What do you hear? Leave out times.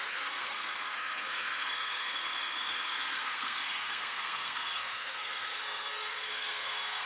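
Loud, steady machine noise from work being done in the room: a hiss with a thin high whine over it, its level swaying slightly.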